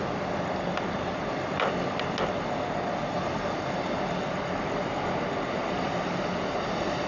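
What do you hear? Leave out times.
Steady low drone of ship engines, from a harbour tugboat and the arriving container ship, under a constant wash of harbour noise.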